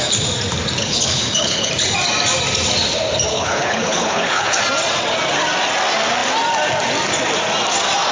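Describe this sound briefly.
A basketball dribbled and bouncing on a hardwood court, with repeated short strikes, heard in a large gym over a steady wash of indistinct voices.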